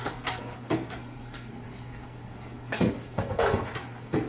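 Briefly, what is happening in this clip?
Scattered light clicks, taps and knocks around a pot of freshly blended soup and its utensils, over a steady low hum. The sounds come at irregular moments, about a dozen in all.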